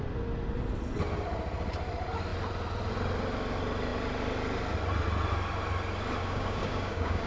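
Motorcycle engine running steadily on the move: a low rumble under a steady rush of road and wind noise.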